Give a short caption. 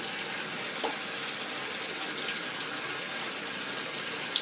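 Water running steadily from a bathtub tap.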